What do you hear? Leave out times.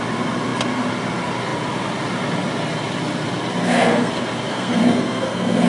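Van driving slowly past with its engine running, over the steady hum of refrigerated container units.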